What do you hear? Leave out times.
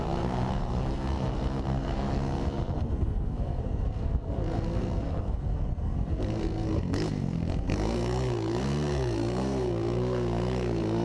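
Honda CRF 230F's single-cylinder four-stroke engine under way on a sandy trail, revving up and down again and again as the rider works the throttle and shifts gears.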